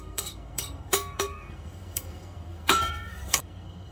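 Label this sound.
spoon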